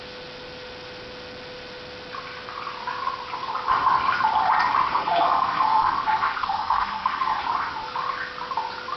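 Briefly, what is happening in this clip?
A cat urinating into a toilet bowl.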